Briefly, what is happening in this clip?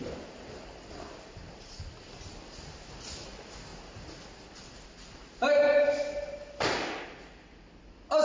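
Soft, faint thuds of bare feet stepping on dojo mats.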